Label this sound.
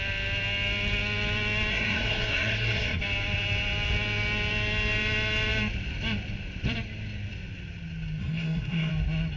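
race car engine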